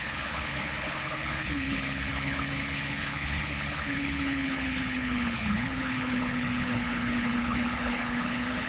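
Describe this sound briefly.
Onboard sound of a track car's engine lapping a circuit. The engine note rises and falls slowly through the corners and straights, with a few sudden short dips in pitch where the throttle is lifted or a gear is changed. Wind and road noise run steadily underneath.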